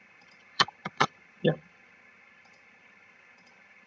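Computer keyboard and mouse clicks: three quick, sharp clicks about a second in, then one duller click about half a second later, over a faint steady background hiss.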